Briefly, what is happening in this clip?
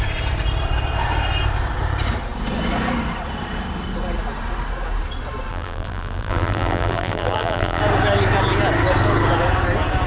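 TVS Raider 125's single-cylinder engine running as the motorcycle is ridden at low speed and pulled up.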